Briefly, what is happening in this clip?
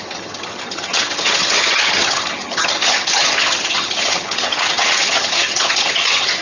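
Motherboard's plastic anti-static bag crinkling and crackling steadily as the board is worked out of it by hand, with a couple of sharp clicks along the way.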